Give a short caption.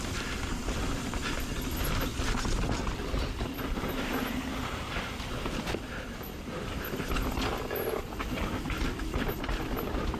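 Yeti SB150 full-suspension mountain bike ridden fast down a dirt trail, heard from the rider's GoPro: tyres on dirt, chain and frame rattling, and scattered sharp knocks over roots and rocks, with wind buffeting the microphone. A humming buzz comes and goes throughout.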